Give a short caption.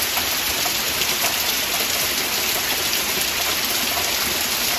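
Steady rain falling: a dense, even hiss with countless small drop impacts ticking through it, unchanging throughout.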